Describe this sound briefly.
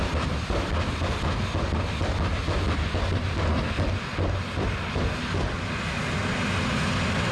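Jet car's jet engine running at high power: a steady sound with a high turbine whine.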